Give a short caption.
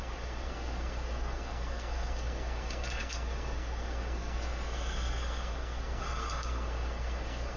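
Steady low hum of room background noise, with a few faint light clicks as a hex key and metal parts are handled on a pneumatic spool valve block.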